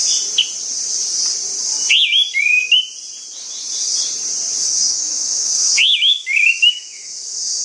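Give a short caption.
Orange-headed thrush singing: clusters of quick, rising and falling whistled notes in bursts with pauses between, over a steady high-pitched insect-like hiss.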